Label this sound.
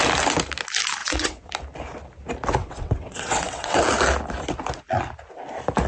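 paper wrapper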